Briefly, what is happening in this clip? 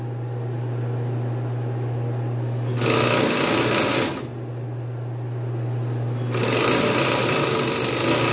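Industrial coverstitch machine (galoneira) sewing a hem in short runs.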